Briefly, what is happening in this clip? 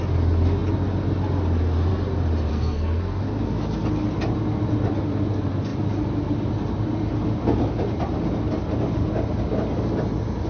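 Dodge M37 truck's flathead inline-six engine running steadily at low speed as the truck crawls along a dirt trail.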